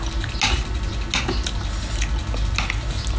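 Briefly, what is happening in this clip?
Metal chopsticks and a spoon clinking and tapping against ceramic plates.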